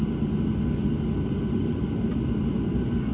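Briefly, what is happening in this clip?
Cabin drone of a Boeing 737-700 with its CFM56-7B jet engines idling: a steady rumble.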